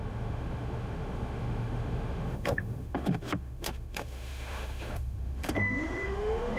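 A few sharp clicks of cabin controls. Then a click and the whirring of the Kia Stinger's power liftback motor, rising in pitch as it starts and then holding steady, with two short high warning beeps over it.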